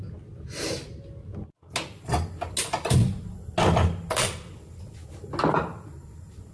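Kitchen clatter from things being handled at the counter: a run of sharp knocks between about one and a half and four and a half seconds in, then a single sharp knock about five and a half seconds in, the loudest of them.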